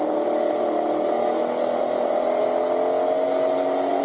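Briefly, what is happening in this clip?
Pure stock race car's engine heard from inside the cockpit, running hard under race load, its pitch slowly falling and rising again as the revs change around the track.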